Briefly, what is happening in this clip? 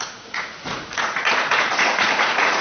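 Soft audience applause.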